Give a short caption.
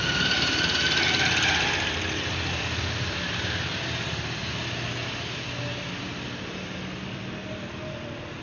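A motor vehicle driving past.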